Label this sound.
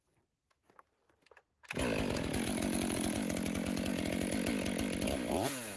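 chainsaw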